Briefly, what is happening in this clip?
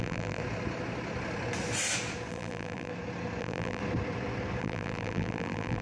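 Bus engine idling steadily.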